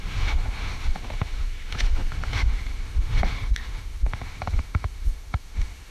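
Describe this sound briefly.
Mountain bike rolling over a dirt and gravel track: irregular low thumps and rattles from the bike taking the bumps, with sharp clicks scattered throughout.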